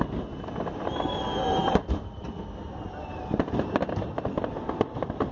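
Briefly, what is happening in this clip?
Fireworks salute: a rapid, uneven series of bangs and crackling shell bursts.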